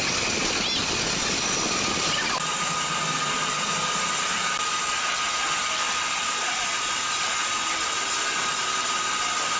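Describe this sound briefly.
Industrial band saw running and cutting through a large timber block.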